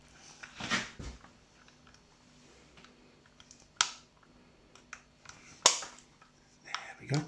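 Plastic CB microphone casing being handled and pressed together: a few scattered clicks and knocks, the sharpest about three and a half and five and a half seconds in.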